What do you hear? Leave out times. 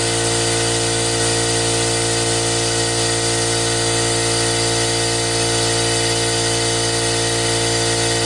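Venturi coolant evacuation tool running on compressed air: a steady rush of air with a constant hum as it pulls the cooling system down to vacuum.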